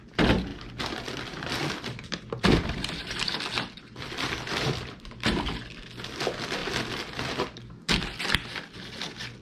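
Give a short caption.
Plastic water bottles crinkling, clicking and knocking as they are pulled from a shrink-wrapped case and set into a clear plastic rack, in a steady run of irregular clicks, clunks and rustles.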